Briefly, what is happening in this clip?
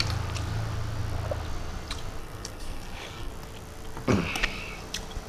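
Close-miked eating sounds of a man eating with his hand.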